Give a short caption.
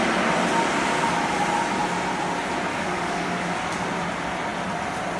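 Osaka New Tram 200 series rubber-tyred automated guideway train pulling away from the platform, its running noise slowly fading as it goes.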